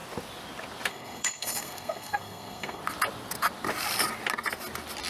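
Hand ratchet clicking in short, irregular runs with a few sharp clicks as a cylinder head bolt is loosened.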